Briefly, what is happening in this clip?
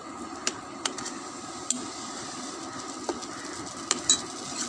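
Onion and tomato masala sizzling as it is sautéed in a stainless steel kadai, stirred with a steel spoon that clicks and scrapes against the pan a few times.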